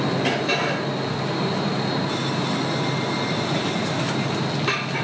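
Steady kitchen background noise: a constant rushing hum with a faint high whine running through it, and a few light clicks about half a second in and again near the end.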